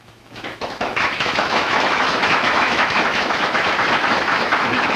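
Audience clapping, starting about a second in after a short quiet and holding as steady applause.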